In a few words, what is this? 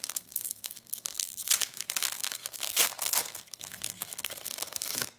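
foil wrapper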